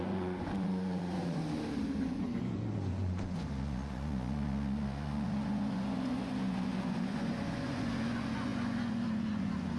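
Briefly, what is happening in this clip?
Ferrari V8 engine revved repeatedly, its pitch rising and falling in several blips.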